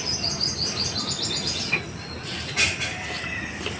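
A bird sings a rapid trill of repeated high notes that falls slightly in pitch and stops just under two seconds in. There is one short sharp noise a little before three seconds in, over a faint steady background hiss.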